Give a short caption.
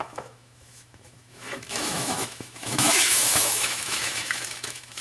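Protective plastic film being peeled off a clear plastic panel.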